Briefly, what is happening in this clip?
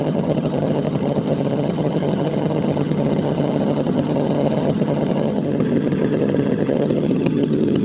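Homelite Super XL-925 82cc two-stroke chainsaw cutting through a log at full throttle, its chain deliberately sharpened too aggressively. The engine holds a steady pitch for most of the cut.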